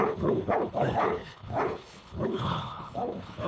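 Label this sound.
dog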